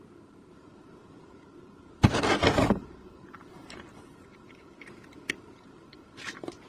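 A cat's paw and body scraping and rustling against a cardboard box and corrugated plastic board as it reaches through a hole for a dry treat: one loud scrape lasting under a second about two seconds in, then scattered small clicks and scratches.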